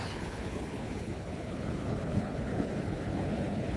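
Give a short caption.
Ocean surf.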